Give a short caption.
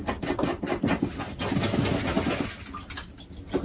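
Boris Brown hen settled in a straw-lined nest box, with rustling and crackling of the nesting straw coming in several bursts, and a few faint soft low calls between them.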